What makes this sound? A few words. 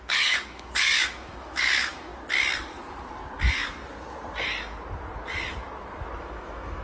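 crow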